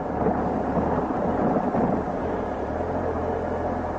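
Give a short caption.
Triumph Explorer XC's three-cylinder engine running at low speed while the bike picks its way over big rocks, with tyres and suspension crunching and rattling.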